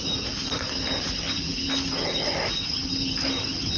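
Night insects, crickets among them, chirring steadily in a high pulsing drone, with a few faint footstep-like taps.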